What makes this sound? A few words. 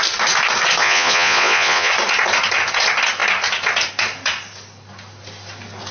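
applause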